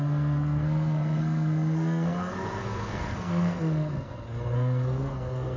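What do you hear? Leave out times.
Yamaha Enticer 340 snowmobile's two-stroke engine running hard at high revs, its pitch held mostly steady.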